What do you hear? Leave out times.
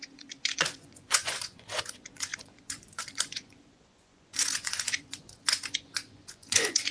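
Moyu 15x15 plastic speedcube being turned by hand: quick irregular clicking and clacking of its layers.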